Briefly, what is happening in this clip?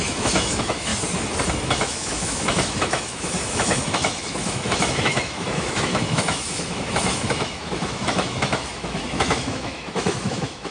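JR Freight EF210 electric locomotive passing close by at speed, hauling a long container freight train, with the wagons' wheels clattering over the rail joints.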